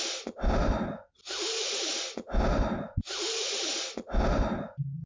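A person breathing deeply and fast in an alertness breathing drill. Three times over, a long, forceful inhale is followed by a shorter, passive exhale, about one breath cycle every second and a half.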